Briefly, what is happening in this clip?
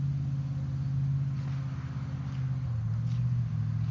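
1959 Chevrolet fire truck's engine running as the truck drives off.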